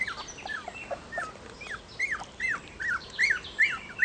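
A three-week-old Cocker Spaniel puppy whimpering in a quick series of short squeaks, each rising and then falling in pitch, about three a second.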